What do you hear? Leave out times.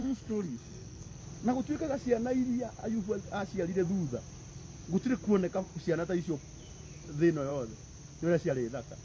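Crickets chirring in a steady, high, unbroken tone, under a conversation between two people that is louder than the insects.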